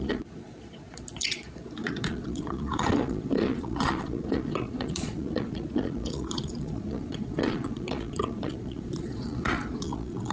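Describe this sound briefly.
Close-up chewing and biting of dry chalk and clay pieces: irregular sharp crunches with wet mouth sounds between them, a few bites much louder than the rest.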